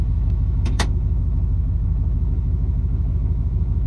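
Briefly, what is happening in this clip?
A car engine idling steadily close by: a deep, even rumble.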